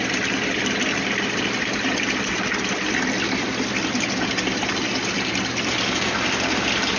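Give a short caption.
Aquarium filtration running: a steady rush of water with a low steady hum underneath.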